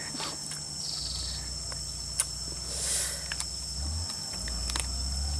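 Forest insects droning steadily in a high-pitched buzz, with a brief pulsing chirp about half a second in and a few sharp clicks, over a low steady rumble.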